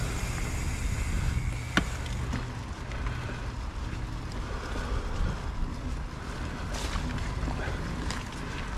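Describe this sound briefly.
Mountain bike rolling along a dirt forest singletrack: a steady low rumble of tyres and air on the handlebar-view microphone, with scattered clicks and rattles from the bike over roots and bumps.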